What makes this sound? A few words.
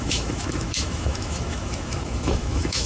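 cat playing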